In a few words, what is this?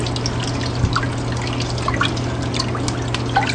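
stirring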